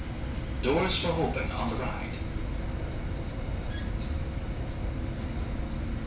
Shanghai, China - Line10 (Shanghai Metro)
Line10 (Shanghai Metro), from Wujiaochang Station to North Sichuan Road station, Binaural recording, Zoom H6+ Soundman OKM II
21 November 2013